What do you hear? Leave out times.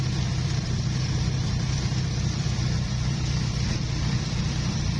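Vehicle engine running steadily at a constant speed with road and wind noise, heard from inside the moving vehicle.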